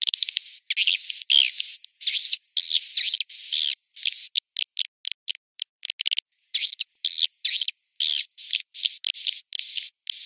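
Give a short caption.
Swiftlet call recording played as a lure for a swiftlet house: dense, rapid twittering and chirping of many swiftlets, thin and high with no low end. It runs in long unbroken stretches at times and elsewhere in quick choppy bursts separated by short gaps.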